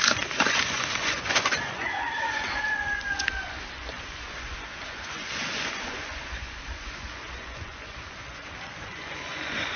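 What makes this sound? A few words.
rooster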